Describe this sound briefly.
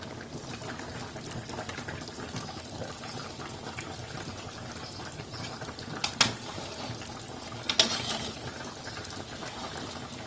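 Pots boiling on a stove top, a steady bubbling hiss, with scattered sharp clicks and taps as utensils knock against the steel pans and tray.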